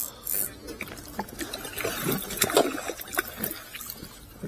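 Water splashing as a carp is lowered by hand into a lake and released: a burst of splashing near the start, then smaller splashes and drips as the fish moves off at the surface.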